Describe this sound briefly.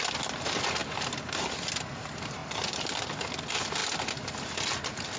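Close-up eating a burrito: chewing and handling its paper wrapper, with irregular crackly rustles.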